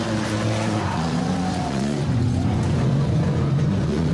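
Several demolition derby vans' engines revving hard at once, their pitch rising and falling as they push against each other.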